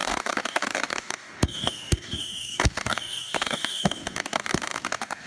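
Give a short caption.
Aerial fireworks bursting overhead: a rapid, irregular series of bangs and crackles. Repeated short, high whistles, each falling slightly in pitch, sound between and over the bangs.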